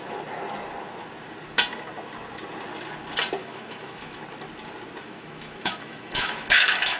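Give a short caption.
Popcorn popping in an electric stirring popcorn popper under its clear plastic dome.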